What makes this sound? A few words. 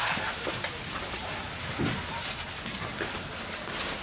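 fire hose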